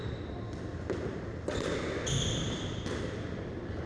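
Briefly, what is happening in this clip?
Squash rally: a squash ball struck by rackets and smacking off the court walls and floor again and again, each hit a sharp crack.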